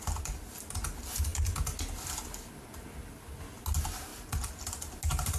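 Keys on a computer keyboard being typed in two short runs, with a pause of about a second and a half between them.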